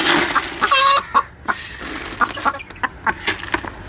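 Hens pecking pellet feed from a plastic bowl: quick, irregular taps, with one hen clucking about a second in.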